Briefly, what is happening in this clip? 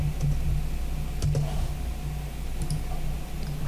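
A few faint, scattered clicks of a computer keyboard and mouse as a node name is typed into a menu search and picked, over a faint low hum.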